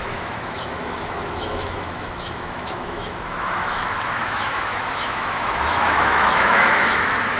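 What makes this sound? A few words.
ambient noise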